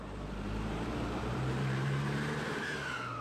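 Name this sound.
turbo diesel engine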